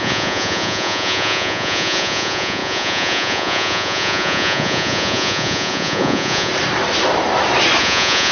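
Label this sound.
pet dryer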